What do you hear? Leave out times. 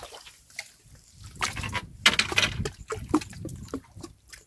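Water sloshing and splashing at the side of a small fishing boat, with irregular small clicks and several dull low rumbles of handling, as a hooked piau is played and brought in.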